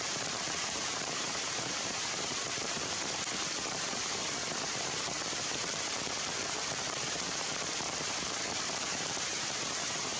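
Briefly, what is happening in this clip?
Heavy rain falling steadily: a loud, even hiss with no breaks or changes.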